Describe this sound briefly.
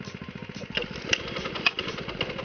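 Baja mini bike's small single-cylinder engine running with the throttle open, a fast even putter, still going after the bike was dumped in the mud. A few sharp clicks sound over it.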